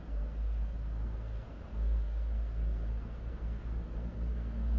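Wind buffeting the camera's microphone: a loud, low rumble that swells and dips in gusts over a faint station background.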